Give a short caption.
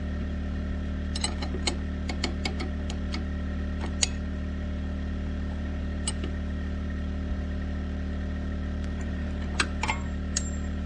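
An engine running steadily, with scattered light metallic clinks as a wrench works on a jobsite table saw.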